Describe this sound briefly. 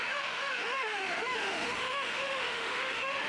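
Dense chorus of many king penguins calling at once: a steady din of overlapping, warbling trumpet calls, over the wash of surf.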